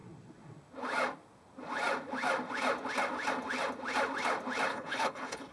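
Starter motor cranking a fuel-injected 3.8-litre V6 slowly and labouring, at about three compression strokes a second, for roughly four seconds without the engine catching. The sluggish crank is the sign of a weak, low battery.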